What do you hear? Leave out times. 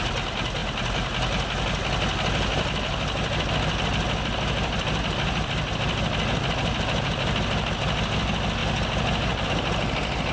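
A large single-row radial aircraft engine on a test stand being started: a whine rises steadily as it is cranked.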